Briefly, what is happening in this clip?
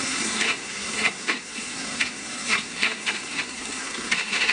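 Wood lathe running while a parting tool cuts a groove into the spinning wooden blank, a steady scraping of steel on wood.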